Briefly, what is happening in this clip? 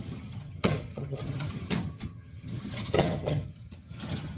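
Drawers of a laminated wood office desk being worked by hand, sliding open and pushed shut.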